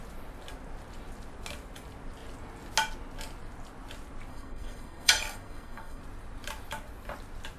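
A metal spoon stirring and scraping a thick paste of fermented soybean paste, minced ginger and garlic on a plate, with scattered clinks of the spoon against the plate. The loudest clink comes about four and a half seconds in.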